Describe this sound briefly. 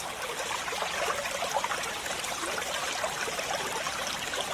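Running water of a stream, a steady even rush with fine trickling.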